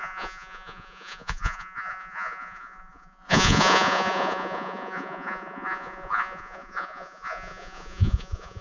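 Hunting dogs baying repeatedly. About three seconds in, a single loud shotgun shot rings out and its echo fades over a second or two, while the baying carries on.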